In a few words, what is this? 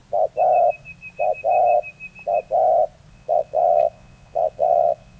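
dove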